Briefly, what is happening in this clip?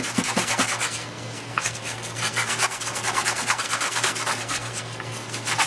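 Coarse sandpaper being rubbed by hand over the edges and teeth of a small gear, in quick, repeated back-and-forth rasping strokes to smooth off leftover fibres from cutting. A steady low hum runs underneath.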